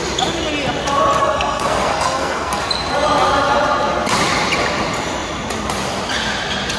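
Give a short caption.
Badminton rackets striking a shuttlecock in a doubles rally, a series of sharp cracks.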